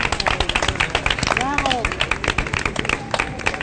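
Applause after a sung performance: a few people clapping, the claps dense but separately audible.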